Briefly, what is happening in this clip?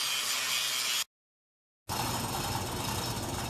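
Electric angle grinder with an abrasive disc grinding cast bronze: a steady, loud, hissing grind over the motor's whine.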